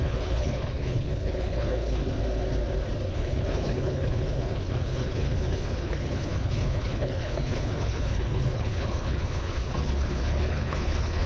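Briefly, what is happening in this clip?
Wind buffeting the microphone while riding a bicycle: a loud, steady low rumble.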